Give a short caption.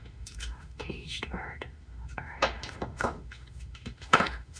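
Gum chewing close to the microphone, quiet: a steady run of small wet clicks and smacks.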